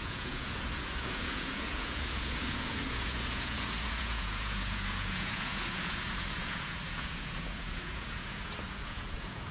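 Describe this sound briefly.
A car driving past on a wet street, its tyres hissing on the wet asphalt over a low engine rumble.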